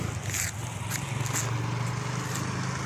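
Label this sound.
footsteps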